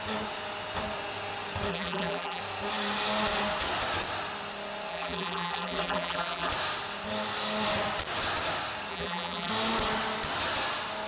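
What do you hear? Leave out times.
Mercedes-AMG C43's twin-turbo 3.0-litre V6, breathing through a decat Armytrix exhaust, run hard on a dyno's rollers: a loud engine note that rises and falls several times, broken by sharp exhaust pops and bangs.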